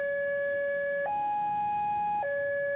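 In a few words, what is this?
crossing siren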